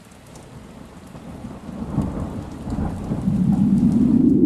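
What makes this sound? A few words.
typewriter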